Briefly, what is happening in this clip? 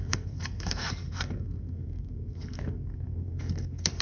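Paper hang tag and card being handled, with tissue paper close by: a string of short, crisp clicks and rustles, over a steady low hum.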